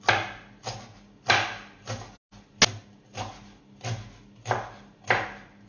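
Kitchen knife slicing raw artichoke very thin on a wooden cutting board: a steady run of short, crisp cuts, a little under two a second, each ending in a knock on the board. About two and a half seconds in, one sharp click is the loudest sound.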